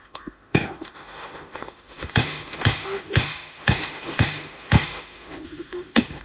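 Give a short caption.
Hammer driving a survey pin into the ground.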